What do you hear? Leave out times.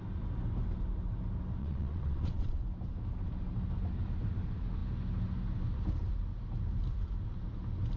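Car driving steadily on the road, its engine and tyre rumble picked up by a dashcam mic inside the cabin, with a few light clicks here and there.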